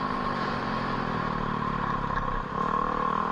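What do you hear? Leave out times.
A vehicle engine running hard.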